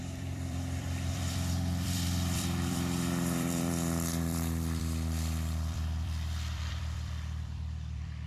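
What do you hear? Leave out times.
A GippsAero GA8 Airvan's single piston engine and propeller running as the plane moves along a grass airstrip.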